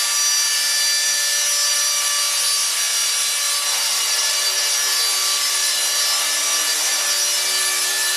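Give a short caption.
E-flite Blade SR electric RC helicopter hovering: a steady, high-pitched whine from its motors and gears over the whir of the spinning rotor blades.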